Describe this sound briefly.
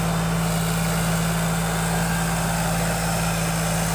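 Sonalika RX 50 tractor's diesel engine running steadily at low revs.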